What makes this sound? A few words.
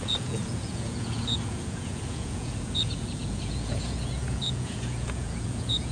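bird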